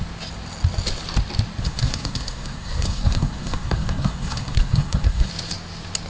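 Computer keyboard typing: irregular, scattered keystrokes with short pauses between them, over a steady low hum.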